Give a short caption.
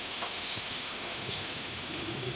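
Masala vadai (chana dal fritters) deep-frying in hot oil in a pan, a steady sizzling hiss.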